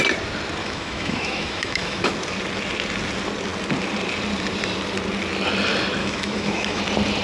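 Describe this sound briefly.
Mountain bike being ridden on a trail: a steady rush of tyre and wind noise.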